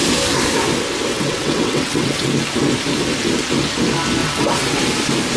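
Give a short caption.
Julienned bellflower roots sizzling and crackling in hot sesame oil in a nonstick wok as they are stirred with a wooden spatula.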